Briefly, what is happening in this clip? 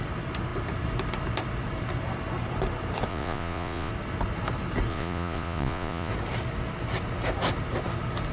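Cardboard toy box being handled and pried open by hand.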